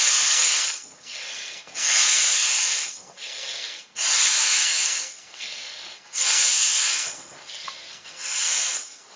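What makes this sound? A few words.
beach ball inflation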